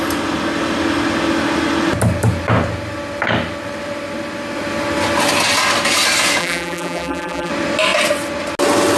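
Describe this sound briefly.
Metal spoon clinking and scraping in a pressure cooker while stirring spices and vegetables frying in oil, over a steady hum.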